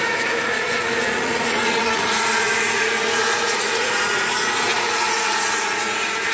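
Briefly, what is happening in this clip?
A field of 600cc micro sprint cars racing on a dirt oval, several high-revving engines running together in a continuous, overlapping drone whose pitch wavers slightly as the cars go around.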